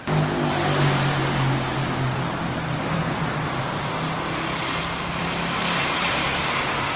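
Traffic noise: a motor vehicle's low engine hum under road noise, starting suddenly and easing off gradually before cutting off near the end.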